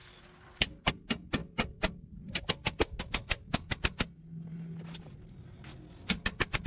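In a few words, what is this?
ratchet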